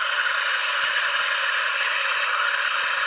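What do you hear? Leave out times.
Hand-held MAP gas torch burning with a steady hiss while brazing the copper pipe joint on a fridge compressor.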